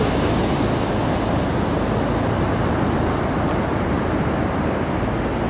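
Waves of the North Sea breaking on a sandy beach: a steady, even rush of surf, with some wind on the microphone.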